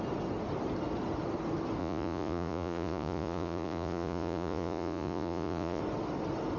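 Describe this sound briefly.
Claas Lexion 8800 combine harvester running steadily while harvesting maize with its corn header: a dense, even drone of engine and machinery.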